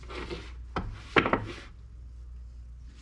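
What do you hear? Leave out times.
Paperback manga volumes being slid onto and pushed along a laminated IKEA Billy bookshelf: scattered soft taps and knocks with rubbing scrapes of book against shelf and book against book.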